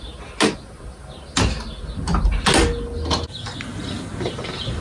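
Bedroom door being pulled shut gently: a few short clicks and knocks from the door and its latch, the loudest nearly two and a half seconds in.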